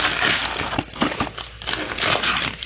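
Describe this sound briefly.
Thin cardboard box of Topps baseball cards being torn and folded open by hand: irregular crinkling and crackling of the paperboard flaps, with several sharper crackles.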